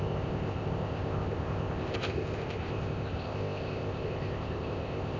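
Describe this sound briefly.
1984 Peterbilt cabover tractor's diesel engine pulling an empty flatbed trailer, heard from the back of the trailer with road noise.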